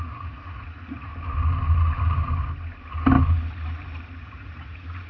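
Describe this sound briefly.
Sounds aboard a Farr 40 racing sailboat under way: water moving along the hull with a steady low rumble.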